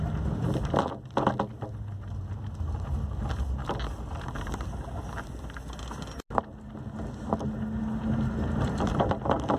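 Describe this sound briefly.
Road noise from a moving road vehicle: engine and tyres give a steady low rumble.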